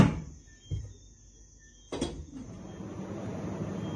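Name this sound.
plate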